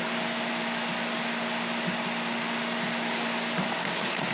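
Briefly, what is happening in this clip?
Steady electrical hiss with a low hum on the microphone.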